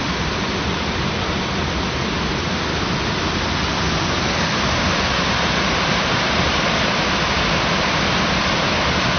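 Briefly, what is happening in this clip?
Coal Creek Falls, a waterfall, giving a steady rush of falling water.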